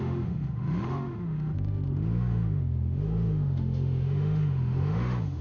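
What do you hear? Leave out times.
Side-by-side UTV engines revving up and down repeatedly as they crawl up a steep rock ledge.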